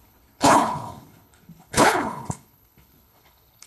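A dog barking twice, about a second and a half apart, each bark loud and falling in pitch.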